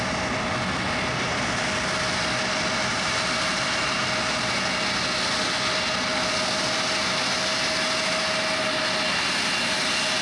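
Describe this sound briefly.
Airbus A330-243 jet engines during the landing roll-out on a wet runway: a steady, even rush of engine noise with a constant whine held throughout.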